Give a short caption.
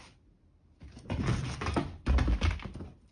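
A cat playing on tatami mats: irregular scuffling, tapping and thuds.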